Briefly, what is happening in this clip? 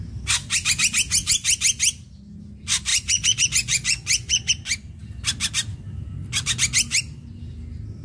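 Ashy drongo singing.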